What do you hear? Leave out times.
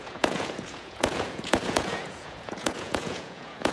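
Consumer aerial fireworks firing and bursting overhead.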